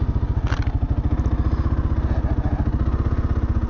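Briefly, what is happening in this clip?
2022 Kawasaki KLR 650's single-cylinder engine running steadily at low trail speed, its firing pulses coming evenly.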